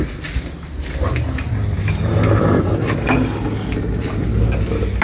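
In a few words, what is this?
dog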